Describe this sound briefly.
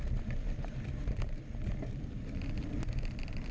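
Mountain-bike ride down a rocky dirt trail on a 2016 Specialized Enduro Expert Carbon: wind rumbling over the GoPro's microphone, with tyres rolling over dirt and rocks and the bike clattering and clicking over bumps.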